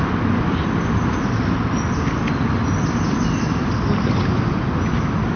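Steady outdoor background noise, a low rumble, with several short high-pitched insect chirps through it.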